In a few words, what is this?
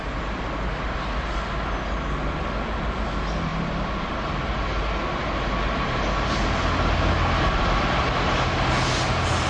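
diesel locomotive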